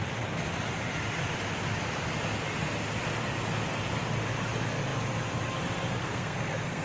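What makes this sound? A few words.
water fountain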